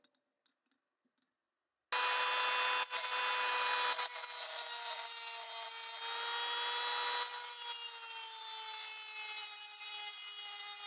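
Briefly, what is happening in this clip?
A handheld rotary tool cutting through a mesh strainer's steel wire handle: a motor whine over a harsh grinding hiss, its pitch slowly sagging as the tool bites.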